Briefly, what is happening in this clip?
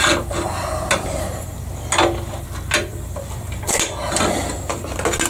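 Scattered clicks and knocks as a drill bit is fitted and tightened in a pillar drill's chuck.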